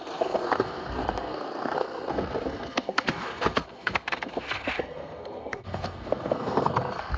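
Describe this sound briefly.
Skateboard wheels rolling over concrete.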